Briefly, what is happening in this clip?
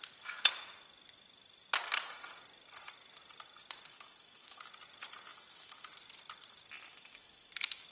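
Sharp mechanical clicks and knocks from handling an Umarex T4E HDS68 break-open double-barrel CO2 paintball launcher, about a dozen separate sounds.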